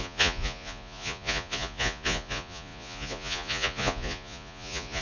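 A deck of cards being shuffled overhand by hand: a quick, uneven run of soft clicks as the cards slap together.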